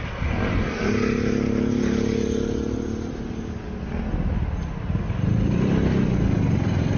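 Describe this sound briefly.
Diesel city bus engines running in a bus terminal, with a low rumble throughout.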